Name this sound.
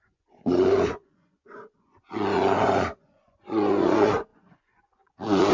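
bear and lion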